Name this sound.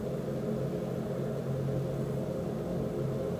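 drone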